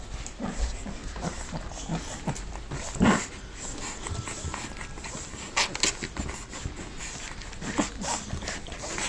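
Eighteen-day-old boxer puppies nursing at their mother: a run of small wet suckling clicks and smacks with brief whimpers, the loudest about three seconds in and around six seconds.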